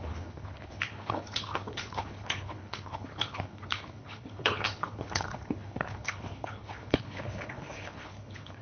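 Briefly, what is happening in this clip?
Two people eating rice and chicken curry with their hands: chewing and many short, irregular mouth clicks, mixed with fingers working rice on the plates.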